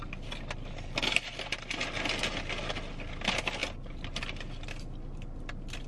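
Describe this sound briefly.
Eating sounds: a mouthful of burrito bowl being chewed, with many small clicks and scrapes of a plastic fork in a paper bowl and two short rustling stretches, over a steady low hum.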